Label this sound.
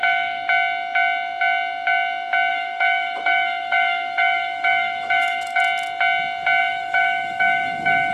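level crossing bell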